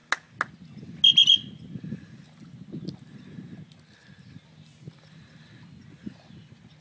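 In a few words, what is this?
whistle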